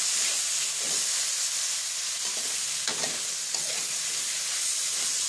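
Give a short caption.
Stir-frying in a steel wok: long beans, tomato and chilli sizzling steadily in hot oil with fish.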